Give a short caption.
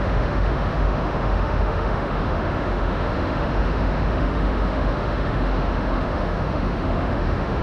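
Steady outdoor background noise, an even rushing hiss with no distinct machine rhythm.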